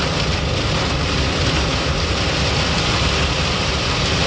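Steady, loud noise inside the cab of a container lorry driving in a heavy downpour: engine and tyre noise mixed with rain beating on the cab and wind.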